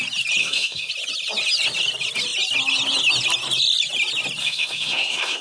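A crowd of young chicks peeping continuously as they feed, many short high cheeps overlapping into a steady chatter.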